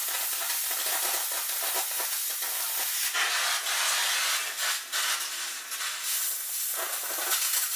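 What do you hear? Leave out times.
Air carbon arc gouging on the steel blade of a John Deere 1010E forwarder.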